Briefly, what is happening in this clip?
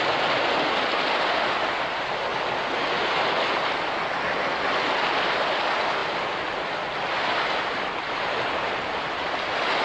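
Gentle waves lapping.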